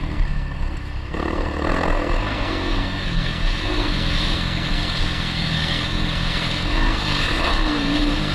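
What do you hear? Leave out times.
Motocross bike engine revving hard, its pitch climbing and dropping again and again as the rider works the throttle and shifts gears, heard close up from the bike itself.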